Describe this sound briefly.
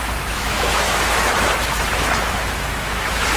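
Ocean surf: waves breaking and washing in over a steady low rumble.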